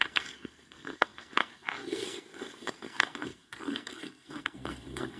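Ice hockey stick clacking on a puck and skate blades scraping ice as a skater stickhandles: a string of sharp clicks at uneven intervals.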